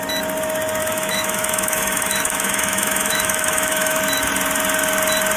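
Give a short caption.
Old film projector clattering and whirring, as on a countdown film leader.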